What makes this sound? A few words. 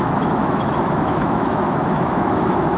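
outdoor ambience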